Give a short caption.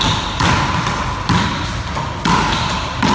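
A solo racquet-and-ball rally on an enclosed court.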